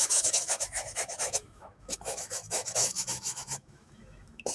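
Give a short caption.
A stiff hand brush scrubbing the wet rubber sole of a canvas sneaker in fast back-and-forth strokes.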